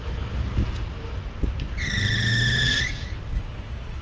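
Steady rumble of a loaded coal train's freight cars rolling away over the rails, with a high steel-wheel squeal on the curve about one and a half seconds in that lasts about a second.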